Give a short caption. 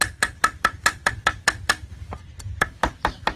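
Cleaver chopping garlic on a round wooden chopping block.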